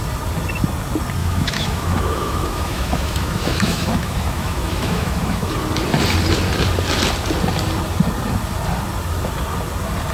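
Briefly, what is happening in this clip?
Lioness feeding on a buffalo carcass.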